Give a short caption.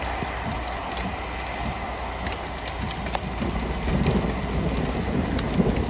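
Thunderstorm.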